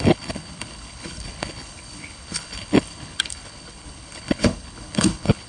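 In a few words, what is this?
slime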